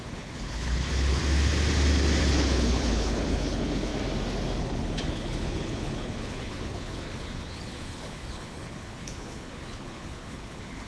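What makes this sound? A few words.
wind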